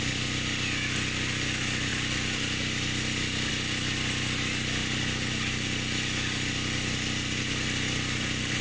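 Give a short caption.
A small engine running steadily, a constant drone with a low hum and an even hiss over it.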